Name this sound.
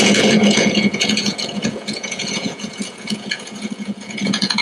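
wood lathe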